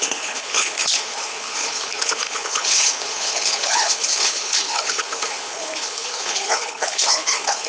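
Three-and-a-half-week-old Saint Bernard puppies making a few faint, short high squeaks and whines while they crawl and wrestle, over light scratching and pattering of paws on a blanket. A single sharp click stands out about a second in.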